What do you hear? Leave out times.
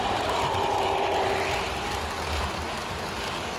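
O-gauge three-rail model passenger train running past on a curve.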